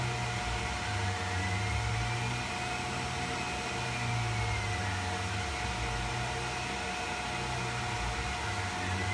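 Tormach 1100 CNC mill running an end mill around a metal bolt knob under flood coolant, contouring the top into the sides. There is a steady spindle whine over a hiss of cutting and coolant. The cutting note rises and falls in slow sweeps every few seconds as the tool circles the part.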